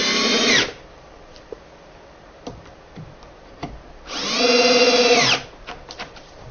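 Festool CXS cordless drill-driver driving screws through a drawer slide's mounting holes into a drawer box: two short motor runs about four seconds apart, the pitch dropping at the end of each as the screw seats. Faint clicks between the runs.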